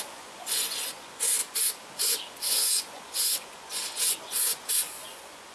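Aerosol carburetor cleaner spraying through its straw onto carburetor parts to flush the jets. A longer hissing spray at the start, another about half a second in, then a run of short bursts about every half second that stop about four and a half seconds in.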